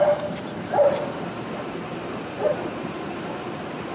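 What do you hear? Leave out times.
A dog barking repeatedly, about seven short barks at irregular spacing, the last one fainter.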